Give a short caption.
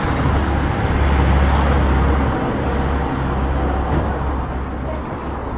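Street traffic.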